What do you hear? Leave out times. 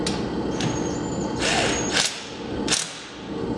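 DeWalt cordless impact driver run in three short bursts, snugging down the exhaust mounting bolts on a 1986 Honda 200X, over a steady background hum.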